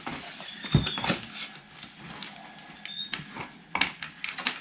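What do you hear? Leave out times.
Scattered clicks and knocks of hands fitting large wheels onto an Arrma Kraton 6S RC truck and tightening the wheel nuts with a wrench.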